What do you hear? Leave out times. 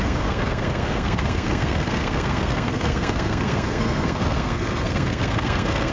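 Go-kart engine running at speed, recorded on board over a dense rushing noise.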